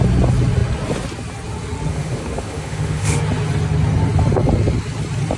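Honda Gold Wing touring motorcycles running at a low, steady cruising speed, with wind noise on the microphone.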